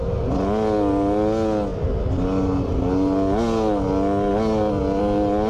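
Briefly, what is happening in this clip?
Beta 300RR two-stroke single-cylinder enduro bike engine being ridden hard, its revs rising and falling over and over as the throttle is worked.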